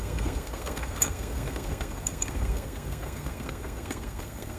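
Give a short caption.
Strong wind buffeting the microphone with a heavy low rumble, while a flag on a tall flagpole flaps in the gusts. Irregular sharp cracks and clinks come from the flag and its pole rigging.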